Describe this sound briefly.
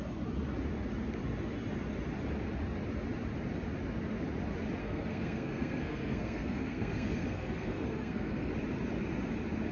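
R160 subway train running through the tunnel, heard from inside the car.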